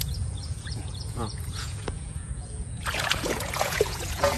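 Pond water splashing and trickling as a pipe is lifted and a hand net is scooped at its mouth; the splashing gets busier about three seconds in.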